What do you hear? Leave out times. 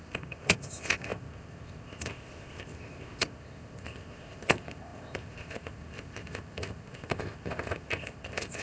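Scattered sharp metal clicks and scrapes of a tool and fingers working the parts of a Kwikset key-in-knob lock, over a low steady hum.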